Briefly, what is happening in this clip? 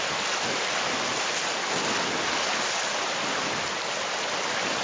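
Floodwater from a burst water main rushing across flooded ground, a loud, steady, even rush of water.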